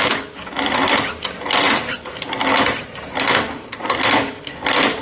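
Roller chains and sprockets of a go-kart chain-reduction drivetrain turned slowly by hand, giving a series of short metallic rattles, roughly one every three quarters of a second.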